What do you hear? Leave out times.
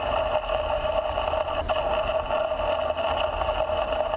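Large engine lathe (American Pacemaker 20x192) turning a 15-inch hydraulic cylinder while an insert parting and grooving tool cuts into it to part off the blind end. The sound is a loud, steady whine with a low rumble and a few faint ticks.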